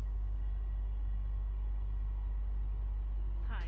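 Airport Rail Link train running, heard from inside the carriage: a loud, steady low rumble with a faint steady whine above it.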